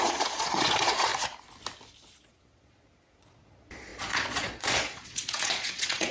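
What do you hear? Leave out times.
Food packaging crinkling and rustling as ingredient packets are handled and poured, with irregular crackles.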